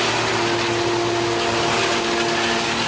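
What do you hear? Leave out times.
Belt-driven wood sawdust machine, powered by an electric motor, running steadily while grinding wood into sawdust. It makes a loud hum with several steady tones under a continuous rushing noise, with a few faint knocks now and then.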